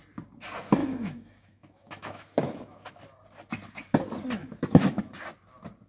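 Tennis rally on a clay court: sharp pops of racket strings hitting the ball and the ball bouncing, irregularly about once a second, with short voice sounds after some strokes.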